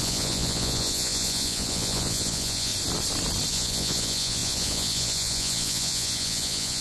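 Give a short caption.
Bell 427 helicopter's twin turboshaft engines running on the pad: a steady high turbine whine with a low hum beneath.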